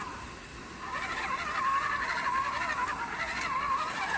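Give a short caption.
Electric motor and gearbox of an RC Unimog crawler truck whining as it drives over rocks and mud. The pitch wavers up and down as the load and throttle change.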